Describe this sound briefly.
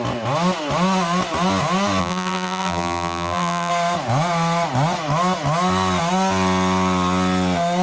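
Chainsaw cutting into a large Douglas fir during a bore-cut felling, the engine revving up and down over and over as it works the cut.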